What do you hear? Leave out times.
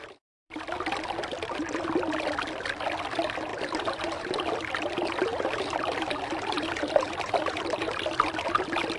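Waterfall splashing onto rocks, a steady rush of water.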